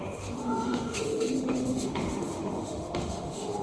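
Chalk writing on a chalkboard: a run of short scratches and taps as a line of words is written, fainter than the teacher's voice around it.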